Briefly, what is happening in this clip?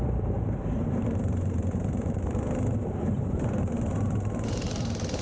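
Go-kart's small petrol engine running steadily under way, heard from on board the kart.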